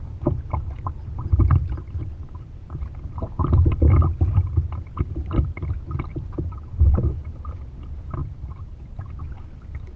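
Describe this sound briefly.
Kayak paddle strokes: the blades of a double-bladed paddle dipping and splashing into lake water on alternate sides, heard close up from the kayak's bow over a steady low rumble. The strokes come irregularly.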